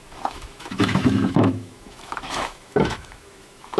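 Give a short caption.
Split firewood being stacked by hand: scattered sharp wooden knocks as single pieces are set down, and two longer stretches of pieces clattering and scraping against one another.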